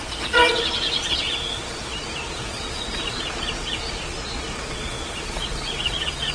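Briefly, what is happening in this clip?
Birds chirping in short, repeated high phrases over a low outdoor rumble.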